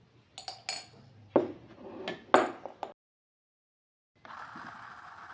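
A ceramic cup clinks several times against the steel jug of an electric milk frother. After a short break the frother's whisk motor starts and runs with a steady whir.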